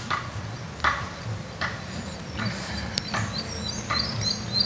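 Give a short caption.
Birds calling.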